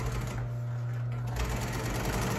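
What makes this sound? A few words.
sewing machine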